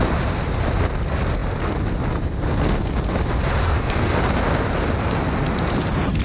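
Wind rushing and buffeting the microphone of a snowboarder riding fast downhill, with the hiss of the snowboard's edge scraping through the snow as he carves turns.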